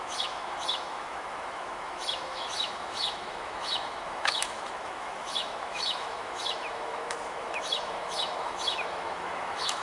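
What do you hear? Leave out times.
Birds chirping.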